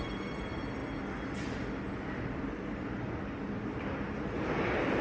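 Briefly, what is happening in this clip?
Warsaw Metro train standing at an underground platform: a steady rumble and hum of the train and station.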